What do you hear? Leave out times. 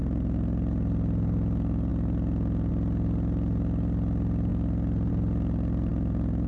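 Triumph Scrambler 1200 XC's parallel-twin engine running steadily at cruising speed.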